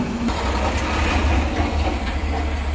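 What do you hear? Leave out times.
Diesel dump truck running.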